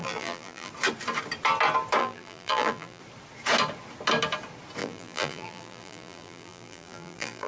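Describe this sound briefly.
Hand tools and metal parts clicking and clinking in a Massey Ferguson 255 tractor's engine bay during reassembly: an irregular string of sharp taps, a few ringing briefly.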